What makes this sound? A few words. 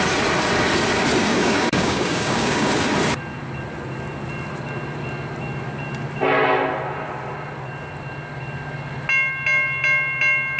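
train horn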